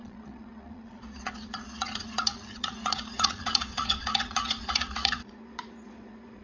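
Quick, irregular light clicks and clinks of small hard objects being handled, lasting about four seconds and stopping abruptly, over a steady low hum.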